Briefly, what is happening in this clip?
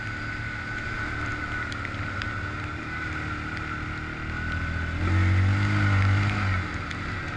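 Quad bike (ATV) engine running under a rider on a muddy track, heard from on board.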